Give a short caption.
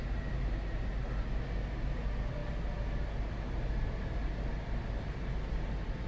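Metro train running between stations, heard from inside the carriage: a steady low rumble of the train in motion.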